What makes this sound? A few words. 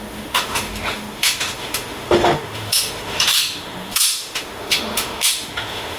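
gear handling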